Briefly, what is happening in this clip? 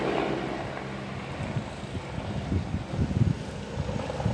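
Firefighting helicopter flying overhead, a loud steady rotor and engine drone.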